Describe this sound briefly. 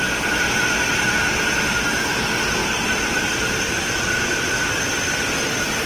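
Steady engine-room din of a Hanshin 1000 hp marine diesel main engine running, with a steady high-pitched whine on top.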